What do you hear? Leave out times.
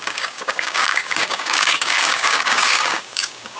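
Close-up eating of a fast-food meal.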